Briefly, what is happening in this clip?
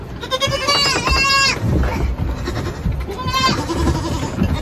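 Young Saanen goat kids bleating.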